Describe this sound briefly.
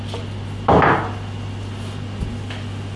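Kitchen knocks from sushi being handled on a cutting board and plates.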